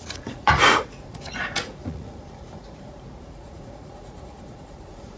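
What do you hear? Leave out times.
Pencil shading on paper.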